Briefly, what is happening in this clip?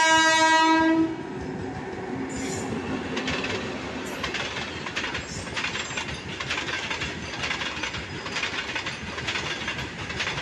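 Electric freight locomotive's horn sounding two blasts.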